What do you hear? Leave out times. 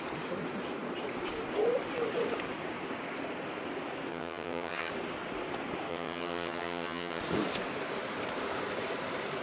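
Shallow stream rushing steadily over rocks.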